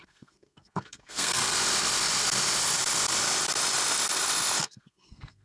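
Cordless drill running steadily for about three and a half seconds and then stopping abruptly, its bit boring through a guide sleeve into a broken-off lawnmower bolt to make the pilot hole for a screw extractor. A few light clicks come before it starts.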